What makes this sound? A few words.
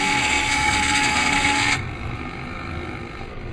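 electric motor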